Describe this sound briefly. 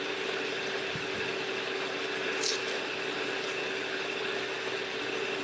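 A steady motor hum holding one constant pitch.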